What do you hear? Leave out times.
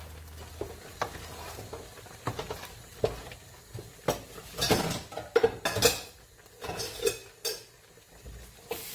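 Wooden spoon stirring thick ogbono soup in a stone-coated pot, with scattered knocks and clatters of spoon and crockery against the pot and hob.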